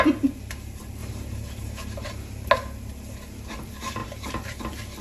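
Wooden spoon stirring and scraping chopped chicken and onion around an enamelled pan, with a few light clicks and one sharp knock about two and a half seconds in.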